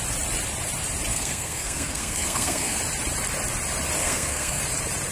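Small lake waves lapping steadily at the shoreline, a soft continuous wash of water.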